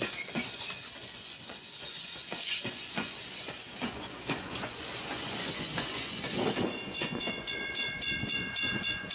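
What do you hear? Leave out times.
Passenger coaches of a train rolling past close by on a curve, the steel wheels squealing against the rails with rail-joint clicks.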